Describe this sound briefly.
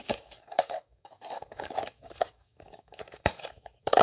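Hard plastic toy capsule being pried open by hand: irregular plastic clicks, creaks and crackles, with a few loud sharp snaps as the clear dome is worked loose.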